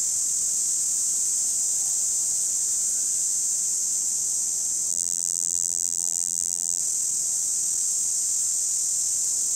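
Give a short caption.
Orange cicada singing.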